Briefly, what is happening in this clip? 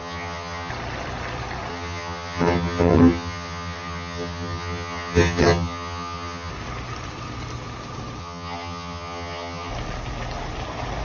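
Churros frying in deep hot oil, a steady sizzle throughout.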